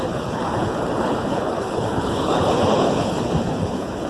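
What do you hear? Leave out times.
Small Lake Michigan waves breaking and washing up a sandy beach.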